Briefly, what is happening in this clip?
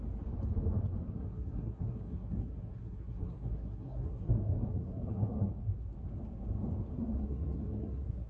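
Thunder rumbling over steady rain during a thunderstorm.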